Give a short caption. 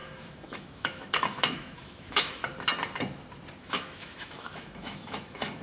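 Socket wrench unscrewing a car's 30 mm front drive-shaft hub nut, the brake disc held still by a screwdriver through its vents: a run of sharp metallic clicks and clanks in irregular clusters.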